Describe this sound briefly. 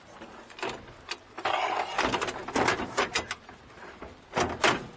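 Knocks and clatters of drain-cleaning gear being stowed on a work truck.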